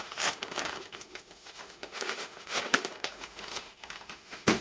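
Clear plastic packaging of a cross-stitch kit crinkling as it is handled, in irregular crackles, with a short knock about four and a half seconds in.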